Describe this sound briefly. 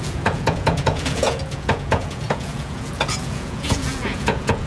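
Metal cooking utensils clattering and clicking against a pan in quick, uneven strokes, over a steady low rumble and background voices.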